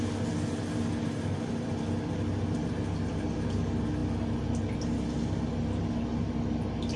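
Kudampuli (Malabar tamarind) water being poured into a pan of sautéed curry masala, over a steady low hum, with a few faint clicks in the second half.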